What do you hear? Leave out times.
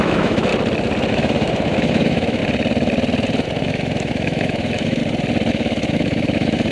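Dirt bike engine running at low speed, heard close up from the rider's own bike, with a steady, even pulse. The revs swell slightly a couple of times.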